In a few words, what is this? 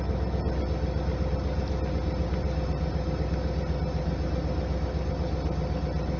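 truck engine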